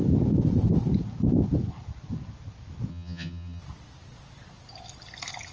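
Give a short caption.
Two lime halves going into a cocktail shaker.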